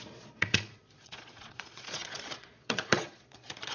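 Plastic base-ten blocks clacking as they are swept and dropped into a zip-top plastic bag, with the bag crinkling. A few sharp clacks stand out, one about a second in and two close together about three quarters of the way through.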